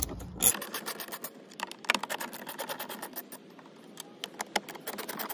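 Rapid, irregular run of light clicks and ticks from hands and tools working at the screws and hard plastic panels of a jet ski's body, quickening toward the end.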